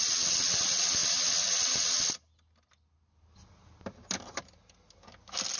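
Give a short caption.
Cordless ratchet with a swivel socket running to back out two 7 mm dash-bezel screws.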